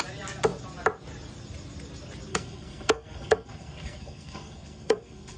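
A meat cleaver chopping raw chicken on a thick round wooden chopping block: about seven sharp chops at uneven intervals.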